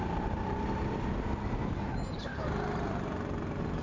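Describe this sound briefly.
Go-kart motor heard from the driver's seat during a lap, its pitch rising and falling as it speeds up and slows again.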